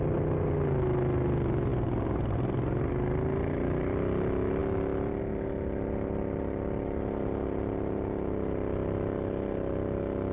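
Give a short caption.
Garden pulling tractor's engine running loud at high revs under load while pulling a weight-transfer sled.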